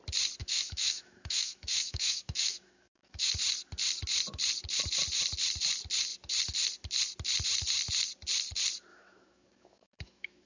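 A rapid run of short, scratchy noise bursts, about three or four a second, each with a low thump. They break off briefly about two and a half seconds in and stop about a second before the end.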